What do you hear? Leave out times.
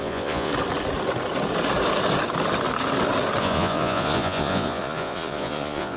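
Hard castor wheels of a wooden furniture dolly rolling over rough asphalt under a heavy load of chain in a plastic tub: a steady, loud rumble.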